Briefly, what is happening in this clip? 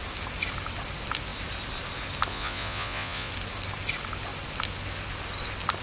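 Insects chirping in a steady, pulsing trill.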